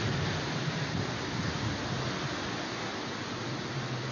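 Hurricane wind and heavy rain: a steady hiss of rain with a low, gusting rumble underneath.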